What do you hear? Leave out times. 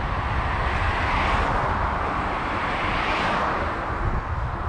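Wind buffeting the microphone of a camera moving along on a bicycle, a steady low rumble.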